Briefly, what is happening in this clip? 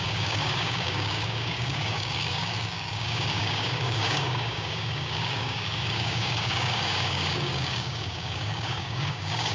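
Engines of several eight-cylinder demolition derby cars running together in a loud, continuous din.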